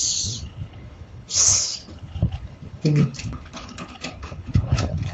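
Domestic cat hissing twice, each a short breathy hiss of about half a second, the second about one and a half seconds in. Faint scattered taps follow.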